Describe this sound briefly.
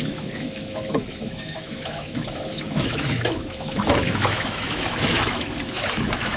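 Water slapping against the hull of a fishing boat on the open sea.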